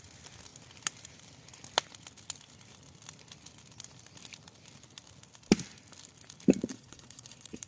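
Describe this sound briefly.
Wood campfire crackling and snapping under a hanging pot.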